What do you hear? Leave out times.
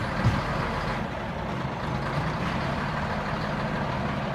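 Wheel loader's diesel engine running steadily as its bucket works against the crashed tractor-trailer's trailer.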